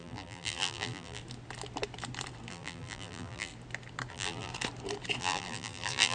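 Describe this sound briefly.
Crinkling and crackling of a Topps baseball card pack's foil wrapper being worked open by hand.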